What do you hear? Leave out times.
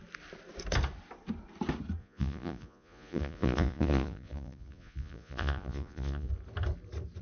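Knocks and clanks of a wrench and gloved hands on a brass sink drain pipe.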